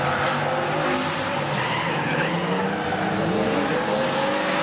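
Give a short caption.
Drift cars sliding in a tandem run. Their engines rev up and down hard while the tyres squeal.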